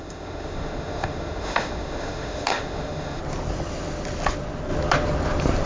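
Plastic snap-fit clips of an Asus Transformer TF300T tablet's back cover clicking loose as a plastic opening tool pries the case apart: several short, sharp clicks at uneven intervals, the loudest about halfway through.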